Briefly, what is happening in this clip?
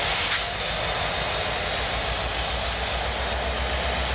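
BNSF EMD SD75M diesel-electric locomotive passing slowly close by, its engine running steadily under load with a steady whine over the engine noise.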